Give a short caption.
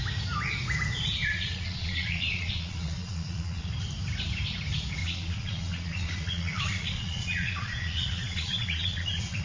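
Many birds chirping and calling at once, a dense run of short chirps and quick whistled glides, over a steady low rumble.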